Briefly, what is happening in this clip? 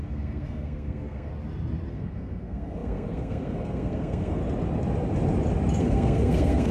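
An 11-car Flushing Line (7) subway train running past on the elevated tracks.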